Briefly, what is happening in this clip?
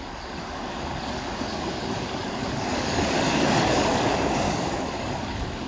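Small sea waves washing up a pebble beach and drawing back.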